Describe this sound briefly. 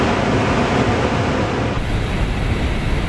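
Heavy water pouring from a concrete dam's open spillway gates: a steady, dense rushing noise.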